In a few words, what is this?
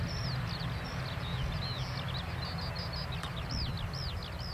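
birds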